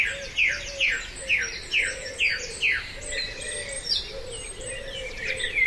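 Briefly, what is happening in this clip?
Mixed songbird chorus.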